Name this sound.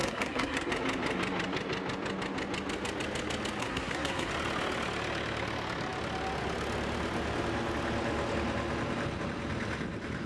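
tractor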